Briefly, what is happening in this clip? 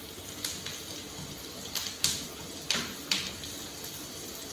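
Food sizzling in oil in a frying pan, with a wooden spatula scraping and knocking against the pan now and then.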